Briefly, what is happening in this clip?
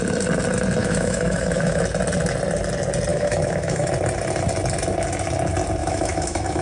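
Hot water poured from a stainless steel kettle into a glass French press of ground coffee: a steady pour whose pitch rises slowly as the press fills.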